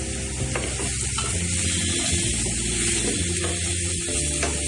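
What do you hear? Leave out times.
Onions and freshly added ground spices sizzling in hot mustard oil in a kadhai, stirred with a spatula that scrapes and knocks against the pan a few times.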